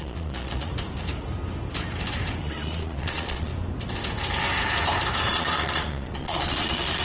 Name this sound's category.
Sound effects > Vehicles